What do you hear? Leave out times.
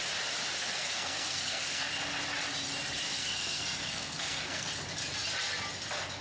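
Caterpillar 345C excavator's diesel engine running under load with its hydraulics, while the demolition grapple rakes and grips tangled scrap metal and rebar: a continuous metallic scraping and clattering.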